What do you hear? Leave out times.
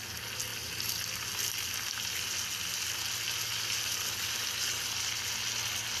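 Pork ribs sizzling steadily as they fry in oil in a pan.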